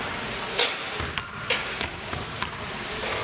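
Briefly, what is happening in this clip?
Basketball sounds on a hardwood gym court.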